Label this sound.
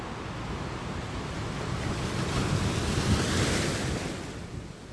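noise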